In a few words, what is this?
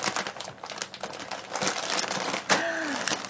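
plastic bag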